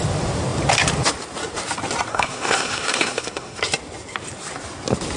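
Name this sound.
camping gear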